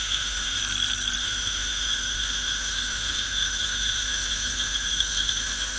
Sound effects > Natural elements and explosions
Fizzy Drink Bubbling – Rough Ambient Snippet
This ambient snippet features the bubbling sound of a fizzy drink, recorded on an older mobile phone. The lo-fi quality gives it a raw, organic texture, suitable for layering or adding subtle background ambiance to your projects.
sound-design, soda, ambient